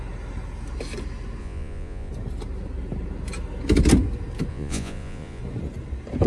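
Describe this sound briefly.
Steady low rumble of an idling car, with a few short knocks and thumps.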